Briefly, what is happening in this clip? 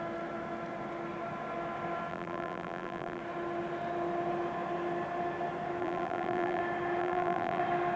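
Diesel-electric engine of the ČD class 754 locomotive 754 026-3 ('nurek') straining under load as it hauls the train up a grade to a viaduct, heard as a distant, steady droning roar at a held pitch that slowly grows louder.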